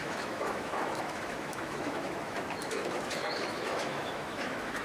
rain: Severodvinsk, Russia - rain
Ночной дождь, капли стучат по карнизам окон.
Night rain drops tapping on the ledges of windows.
Recorded on Oktava MK-012 stereo set + SD MixPre-D + Tascam DR-100 mkII
Severodvinsk, Arkhangelsk Oblast, Russia